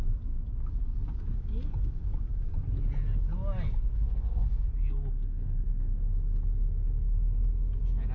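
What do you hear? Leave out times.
Steady low road and engine rumble inside the cabin of a moving Ford Grand Tourneo Connect van, with quiet voices now and then.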